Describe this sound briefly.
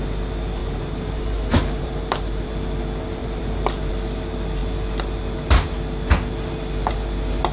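Kitchen knife tapping and scraping on a cutting board as chicken livers are trimmed.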